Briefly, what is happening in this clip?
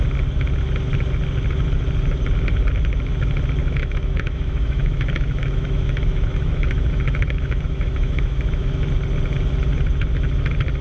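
Helicopter engine and rotor noise heard from inside the cabin in flight: a loud, steady low drone with a few steady tones running under it.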